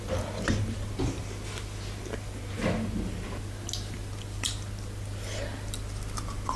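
Close-miked eating by hand: wet, soft bites and chewing with scattered sharp mouth clicks, over a steady low hum.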